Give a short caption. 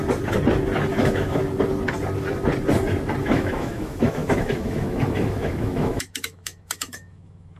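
Small boat's outboard motor running at speed, with a steady whine and the hull slapping over wind chop, under heavy wind noise.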